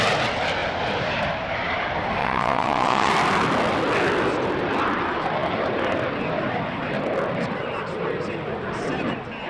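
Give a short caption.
Jet noise from US Navy F-5N Tiger II fighters, powered by twin General Electric J85 turbojets, flying passes overhead.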